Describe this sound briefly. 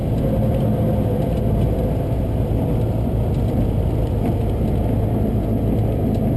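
Cessna 172's piston engine and propeller running at low power while the plane taxis, heard inside the cabin.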